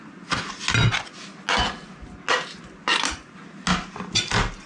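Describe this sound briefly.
Kitchen knife cutting zander fillet into strips on a plastic cutting board: irregular sharp taps and clicks of the blade striking the board, with a few clinks of the glass bowl the pieces go into.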